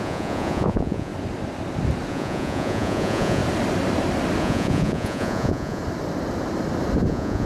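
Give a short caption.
Hurricane-force wind and driving rain, the gusts buffeting the microphone, the noise building steadily louder.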